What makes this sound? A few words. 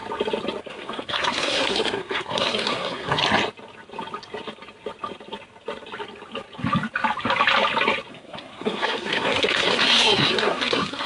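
water splashing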